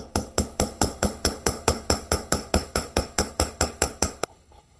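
A hammer gently tapping a staking punch, steel on steel, driving a replacement balance staff into the friction-fit hub of a Waltham Vanguard balance wheel. The taps come evenly at about four a second, each with a faint high ring, and stop shortly before the end.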